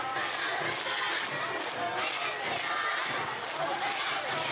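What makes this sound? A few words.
festival dance troupe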